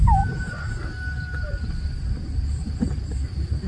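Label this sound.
insect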